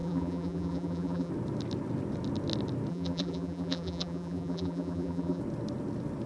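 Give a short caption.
Steady low road rumble inside a moving car's cabin, with scattered light ticks here and there.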